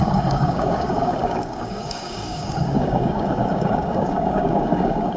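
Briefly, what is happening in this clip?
Scuba diver breathing through a regulator underwater.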